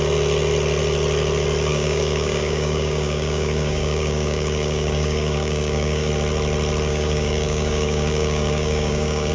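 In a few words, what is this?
car exhaust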